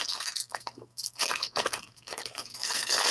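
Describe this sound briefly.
A foil trading-card pack wrapper being crinkled and torn open by hand, in three bursts of rustling with short pauses between them.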